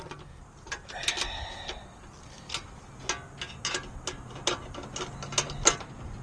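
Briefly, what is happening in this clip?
A hand ratchet wrench clicking as it is swung back and forth, tightening nuts onto bolts.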